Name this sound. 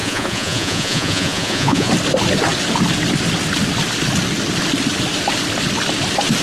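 canoe paddle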